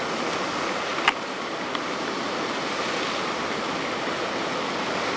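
Steady rushing noise, with one sharp click about a second in.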